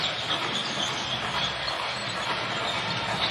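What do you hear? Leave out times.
Steady court noise of a basketball game in play, with a basketball being dribbled on the hardwood floor.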